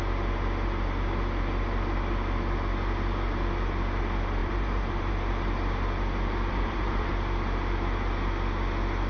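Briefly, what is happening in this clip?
NJ Transit Comet V commuter train standing still and idling: a steady, loud, deep hum with a fixed tone over it, unchanging throughout.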